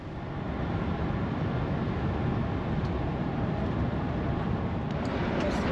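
Intercity coach heard from inside the passenger cabin: a steady low engine and road rumble that swells during the first second and then holds.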